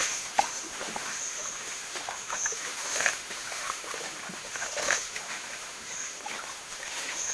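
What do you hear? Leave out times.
Shallow water sloshing and lapping around people wading, with scattered small splashes and clicks.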